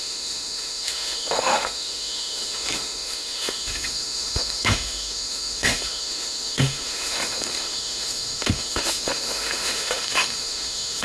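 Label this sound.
digging bar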